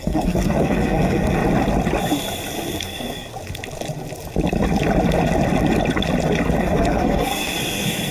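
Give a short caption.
Scuba diver breathing through a regulator underwater.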